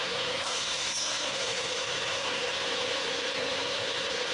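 AutoDrill two-axis drilling machine running steadily with a mid-pitched hum over hiss. About half a second in there is a short hissing burst ending with a sharp click.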